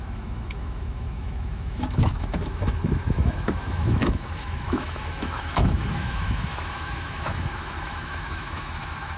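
Knocks and clatter of handling at the cab of a 2010 Ford E-350 cutaway van. Then one sharp bang about five and a half seconds in as the cab door is shut, all over a steady low rumble.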